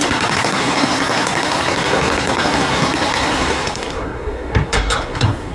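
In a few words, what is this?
wooden spoon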